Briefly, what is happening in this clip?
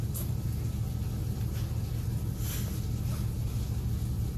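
A steady low rumble throughout, with a few faint clicks and rustles from someone eating salad with a plastic fork from a paper bowl.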